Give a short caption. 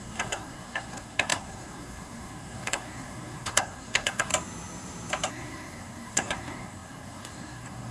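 Keys typed on a Televideo 910 terminal keyboard: sharp key clicks, often in quick pairs, coming in short runs, entering a login name and password.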